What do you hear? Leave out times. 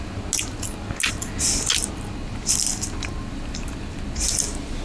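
Close mouth sounds of someone eating soft fast-food burger buns.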